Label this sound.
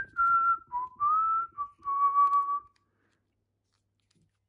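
whistling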